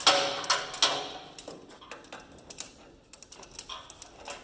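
Hammer tapping on vice grips clamped to a key stock on a combine's threshing-cylinder shaft, sharp metal-on-metal clinks: a few hard strikes in the first second, then lighter, sparser taps as the key is worked out of its keyway.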